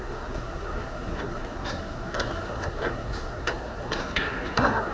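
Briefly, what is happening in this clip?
Sparse light clicks and taps from pool balls and cue on a Chinese eight-ball table after a shot, over a low room hum.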